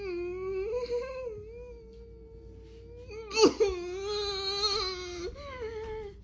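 A long, drawn-out wailing, voice-like cry that wavers in pitch. It starts again louder and sharper about three and a half seconds in.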